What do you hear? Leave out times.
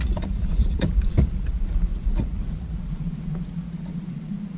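Sounds of a kayak on the water: irregular knocks and clicks over a low rumble.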